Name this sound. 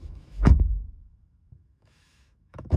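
power window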